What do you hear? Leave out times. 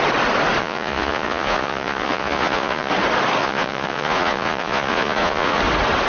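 Shallow mountain creek running over cobbles and stones, a steady rushing of water.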